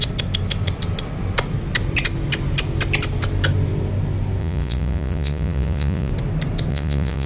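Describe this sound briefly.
Caged lovebirds chirping.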